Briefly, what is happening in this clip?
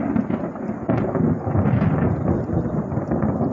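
Loud thunder.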